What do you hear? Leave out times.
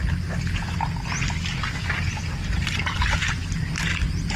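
Water buffalo grazing: irregular rustling, tearing and crunching of grass and leafy plants as they pull up mouthfuls.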